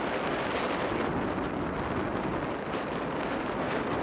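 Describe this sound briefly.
Wind rushing over the microphone, mixed with the road noise of a moving car.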